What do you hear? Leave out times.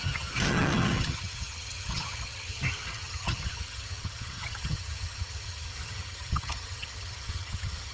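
Pool water sloshing and splashing right against the microphone of a camera held at the water's surface.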